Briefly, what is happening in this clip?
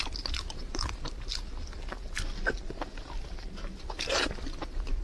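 A person eating with their mouth close to the microphone: wet chewing and lip smacking, a steady string of irregular short clicks and squelches.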